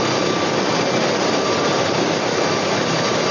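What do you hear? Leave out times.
London's Air Ambulance MD 902 Explorer helicopter's twin turbine engines running steadily on the ground: a loud, even rush with a thin high whine.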